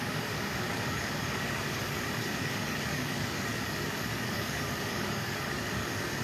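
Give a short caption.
Steady jet whine of a Boeing 737-700 standing at the gate, an even rushing noise with a constant high-pitched tone.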